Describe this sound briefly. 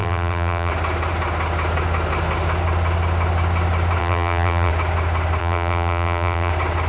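New Holland tractor's diesel engine running while its front loader carries and sets down logs.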